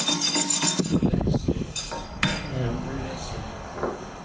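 A flat metal hand tool scraping across the face of a front wheel hub, cleaning it off before a new brake rotor goes on. It is followed by metallic clinks and knocks, with one sharp click about two and a half seconds in.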